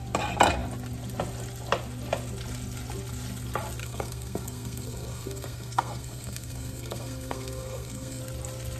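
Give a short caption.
Sliced onion and garlic frying in oil in a nonstick wok, a steady sizzle.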